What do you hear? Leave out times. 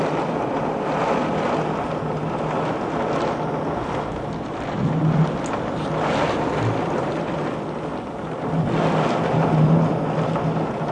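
Thunderstorm wind and heavy rain: a continuous rushing that swells and eases in gusts, with a low steady hum underneath.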